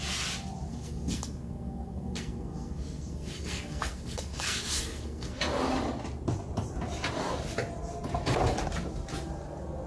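A vanity drawer being handled and slid open, with small clicks and rubbing, then a sharper knock about eight and a half seconds in.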